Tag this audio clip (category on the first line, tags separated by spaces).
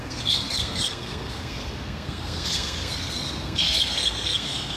Soundscapes > Urban
3D ambisonics binaural birds spatial